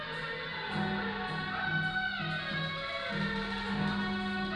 Traditional temple festival parade